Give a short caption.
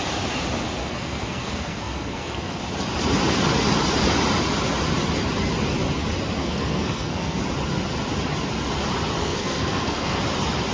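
Rough-season sea surf.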